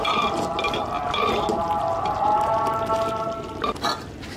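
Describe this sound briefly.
A spoon stirring thick kadhi in a clay pot and knocking against the pot several times.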